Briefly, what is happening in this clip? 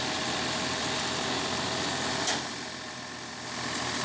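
Engine-driven rice thresher running steadily as paddy bundles are fed in, a continuous mechanical hum and whir.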